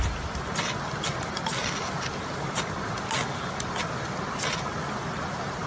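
Steel striker scraped hard along a magnesium fire-starter rod to throw sparks onto dry tinder: about seven short, sharp, high-pitched rasps at an uneven pace.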